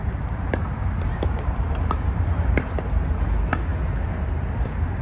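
Pickleball paddles hitting a plastic ball during a rally: a run of sharp pops roughly every two-thirds of a second, over a steady low rumble.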